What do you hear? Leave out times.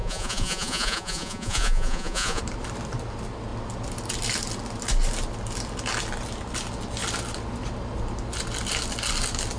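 Trading-card pack wrappers being torn open and crinkled by hand, with cards being handled. Irregular crinkly bursts with a few sharp taps.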